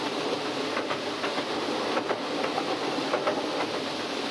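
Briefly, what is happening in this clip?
Miniature zoo train running along its track, its wheels clicking and clacking over the rails on a steady rumble, heard from inside an open passenger car.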